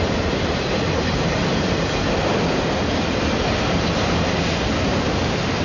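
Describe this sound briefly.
Freight train rolling past, a steady rumble of wheels on rail.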